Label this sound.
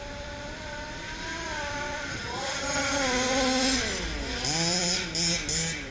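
RC car engine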